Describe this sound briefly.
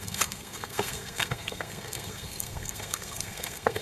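Water trickling and splashing around a whitebait net's metal frame, with many small irregular splashes.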